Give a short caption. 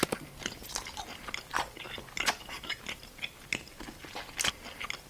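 A person chewing and crunching food close to the microphone: a rapid run of small crunching clicks.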